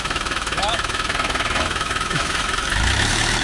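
Land Rover Discovery 4x4's engine idling, then rising sharply in level about two and a half seconds in as the vehicle pulls forward on the dirt track.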